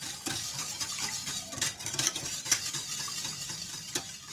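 Wire whisk stirring thin custard in a stainless steel saucepan, a steady liquid swishing with the tines scraping and clicking irregularly against the pan. The custard is being stirred constantly over low heat as it cooks.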